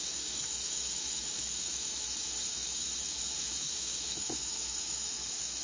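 Small Faulhaber geared DC motor running under Arduino control, heard as a quiet steady hiss with a faint low hum and a few faint ticks. It turns back and forth, reversing each time its optical encoder counts 1800.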